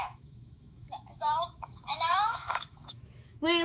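Children's voices in short snatches of chatter and exclamation, opening with a quick falling squeal and ending with a longer held voice.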